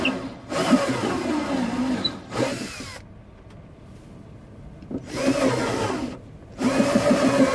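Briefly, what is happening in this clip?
Cordless drill-driver boring into the wooden rim of an oud, likely for the pickup's output jack.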